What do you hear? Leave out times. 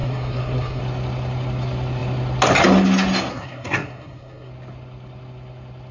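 Mack LR garbage truck idling steadily, with about six loud crashes and clatters as bulky junk such as boxes and plastic lawn chairs is thrown into the Heil 5000 rear loader's hopper.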